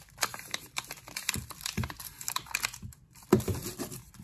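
Hands turning over a paper-wrapped firework cake: the wrapper crinkles and rustles with small clicks, and the cake is set down on a wooden shelf with a thump about three and a half seconds in.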